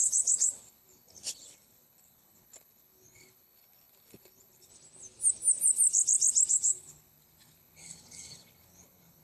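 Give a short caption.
A caged sibito peito branco songbird singing.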